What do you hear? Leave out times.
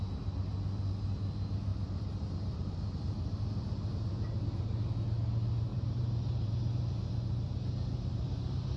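Airbus A319 jet airliner and its tow tug during pushback: a loud, steady rumble.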